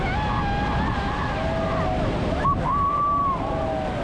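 Steady, loud rush of water with wind buffeting the microphone, and voices calling out faintly over it.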